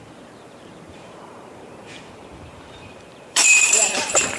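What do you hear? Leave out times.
Disc golf putt hitting the basket's metal chains.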